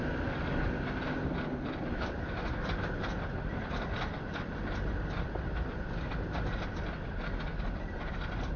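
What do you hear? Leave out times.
Land Rover Defender 90 TD5's five-cylinder turbodiesel engine running at low speed over a rocky dirt track, with a steady high whine and frequent irregular clicks and rattles as stones and the body jolt over the rough ground.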